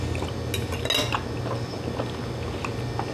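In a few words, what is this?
fork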